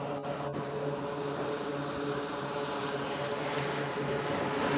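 An E-2 Hawkeye's twin T56 turboprop engines running, propellers turning, as it taxis: a steady propeller drone with a rushing hiss that swells about three seconds in, growing a little louder toward the end.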